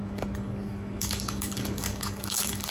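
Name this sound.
packaging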